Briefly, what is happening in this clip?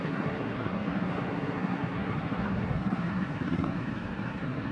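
Go-kart engines running on the track, a steady drone as the karts circle.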